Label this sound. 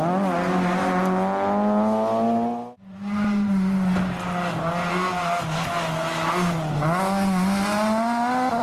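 rally car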